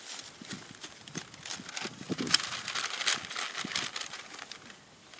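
Dry grass stems being cut with hand shears and pulled up by hand: an irregular run of crackling rustles and sharp snips, busiest around the middle.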